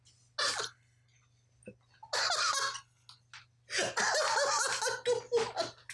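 A man laughing hard in three bursts: a short one about half a second in, another near the middle, and a long, loud one over the last two seconds.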